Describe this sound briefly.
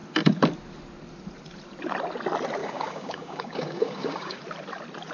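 Double-bladed kayak paddle stroking through calm water, a run of irregular splashing and gurgling swells.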